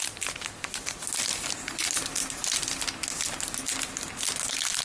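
Thin clear plastic bag crinkling and crackling in quick, irregular bursts as hands unwrap a small plastic doll wand from it.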